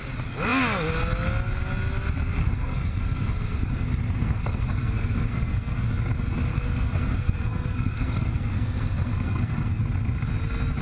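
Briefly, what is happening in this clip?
2009 Triumph Street Triple 675's inline-three engine through a full Arrow 3-1 exhaust, running hard under way.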